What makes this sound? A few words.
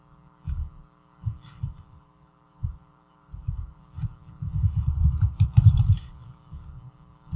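thuds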